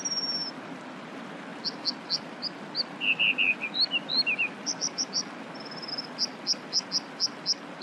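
American dipper singing: a varied run of short, high notes, each repeated in quick groups of two to five. Behind it is the steady rush of a mountain river.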